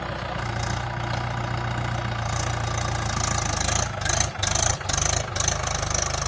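Mahindra 575 tractor's diesel engine running under heavy load as the tractor, bogged in mud on cage wheels, strains to pull free. The engine note rises about half a second in, and the sound drops out briefly a few times after the middle.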